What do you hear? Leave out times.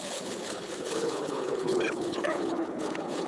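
Nylon fabric of a Coleman tent and its large carry bag rustling and crinkling as the tent is pulled out and stood up.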